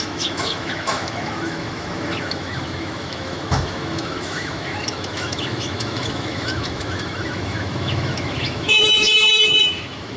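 Cockatiels chirping in short, scattered calls, with one loud, steady, buzzy tone lasting about a second around eight and a half seconds in.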